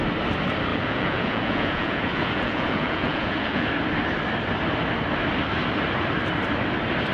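F-35B Lightning II's Pratt & Whitney F135 turbofan engine running steadily as the jet taxis: a loud, even jet roar that holds without rising or falling.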